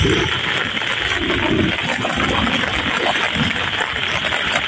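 Steady heavy rain hiss, with muddy water splashing and sloshing around feet wading through a flooded rice paddy in a few heavier surges.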